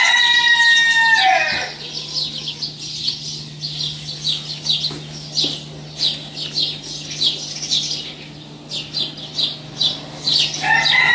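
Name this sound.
rooster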